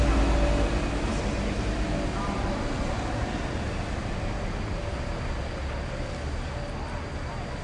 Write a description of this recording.
Se escucha los grillos, personas hablando, el sonido de bus, personas aplaudiendo. Se escucha un motor y un objeto caerse.